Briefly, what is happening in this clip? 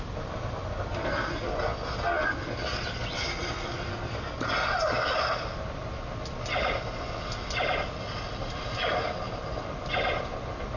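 Lightsaber sound font played through the saber's own speaker by a TeensySaber V3 board.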